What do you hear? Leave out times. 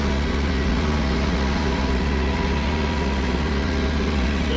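Compact tractor's engine running at a steady speed while the tractor drives over a dirt driveway, heard close up from the operator's seat.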